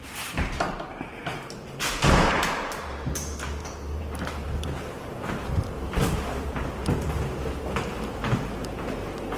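A door shuts with a thud about two seconds in, among a few scattered knocks indoors.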